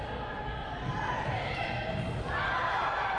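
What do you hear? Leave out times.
Indoor volleyball game in a large, echoing gym.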